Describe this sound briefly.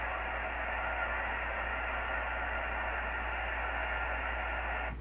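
VARA HF modem data signal from a ham radio receiver during a Winlink message transfer.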